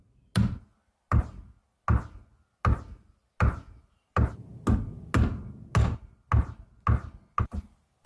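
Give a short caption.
A hammer striking a steel drift held in the eye of a rusty sledgehammer head, driving out the old wooden handle stub.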